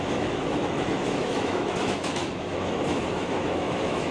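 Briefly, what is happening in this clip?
Kawasaki R211T subway train running at speed, heard from inside the car: a steady rumble of wheels on rail with a constant whine. A few clacks come through over the rail joints.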